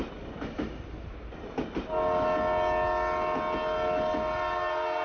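Toy train running on plastic track, its wheels clicking over the rail joints, then about two seconds in a loud, steady train-horn sound sets in and holds, a chord of several pitches.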